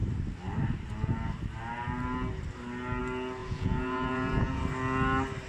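A vehicle horn sounds three times, a short blast then two longer ones, each at a steady two-note pitch, over a low rumble of wind on the microphone.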